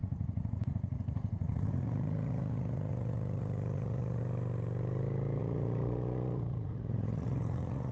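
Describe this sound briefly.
Cruiser motorcycle engine idling at a stop.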